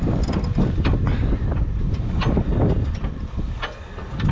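Wind buffeting the microphone, with irregular clicks from the Frontier OS27 sawmill's hand winch as the saw head is wound up.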